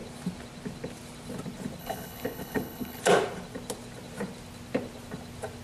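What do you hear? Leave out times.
Light clicks and taps of plastic parts as the inside of an automatic coffee machine is worked over by hand.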